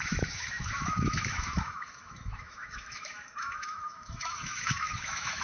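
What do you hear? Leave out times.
Shallow pool water sloshing and splashing as an inflatable water-walking ball rolls across it, with irregular low thumps mixed in.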